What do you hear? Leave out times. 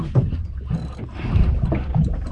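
Water slapping and splashing against the hull of a drifting fibreglass fishing boat, with a steady low rumble, wind on the microphone and many short knocks.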